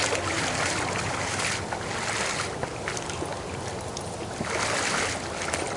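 A person wading through shallow pond water, the water sloshing and splashing in surges a couple of seconds apart with each stride.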